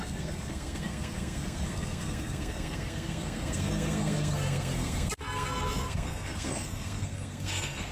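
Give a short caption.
Truck engine running with a steady low rumble.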